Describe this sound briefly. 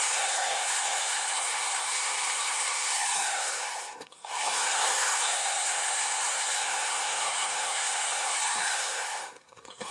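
Harbor Freight Atlas 40-volt battery chainsaw cutting through a log: a short blip of the trigger.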